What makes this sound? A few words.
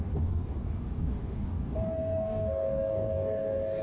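light rail car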